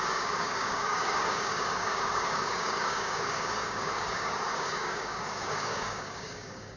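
Steady mechanical drone with a low hum underneath, easing off about six and a half seconds in.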